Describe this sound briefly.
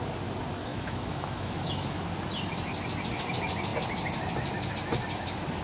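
Backyard summer ambience: birds singing.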